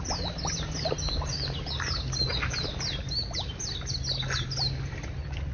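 A songbird singing a fast run of short, high, descending notes, several a second, which stops about five seconds in, over a steady low rumble.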